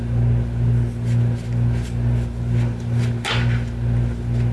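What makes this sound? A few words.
hum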